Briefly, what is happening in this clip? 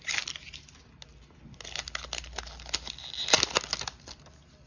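Cellophane wrapper of a Panini Prizm basketball cello pack crinkling and tearing open.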